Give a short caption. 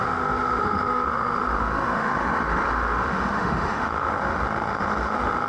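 Small motorbike engine running as it follows the downhill skater, its pitch drifting slowly up and down with the throttle, over low wind rumble on the microphone.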